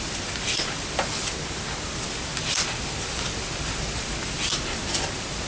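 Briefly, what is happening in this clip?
1966 Milton Bradley Rack-O paper playing cards being taken one at a time off a small stack.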